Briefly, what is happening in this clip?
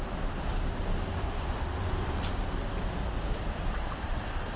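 City street traffic: a steady, continuous rumble of passing cars and buses.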